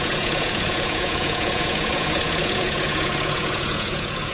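Mitsubishi Mirage G4's three-cylinder MIVEC petrol engine idling steadily under the open hood, with a fast light ticking.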